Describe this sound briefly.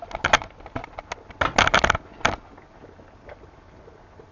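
Scattered knocks and clinks of kitchenware being handled and set down, with quiet room tone between.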